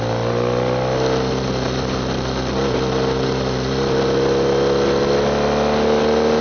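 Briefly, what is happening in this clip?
Motorcycle engine running at steady revs under way.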